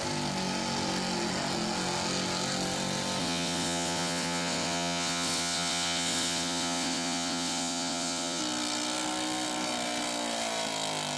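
Small-block V8 of a 4x4 pickup running hard at high revs under load as it pulls a weighted sled. The engine note holds fairly steady, rises a little mid-pull, then sags near the end.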